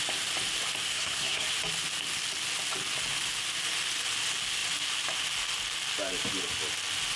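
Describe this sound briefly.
Sliced vegetables sizzling steadily in a hot wok while a wooden spoon stirs them.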